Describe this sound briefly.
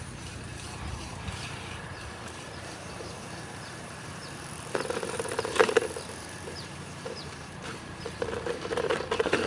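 Bicycle riding along a paved park path, heard from the handlebars: a steady rumble of tyres and wind on the microphone.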